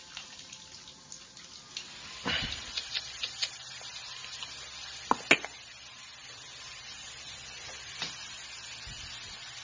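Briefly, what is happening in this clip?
Handheld shower head lying on a tiled shower floor, spraying water upward: a steady hiss of spray with small splashes.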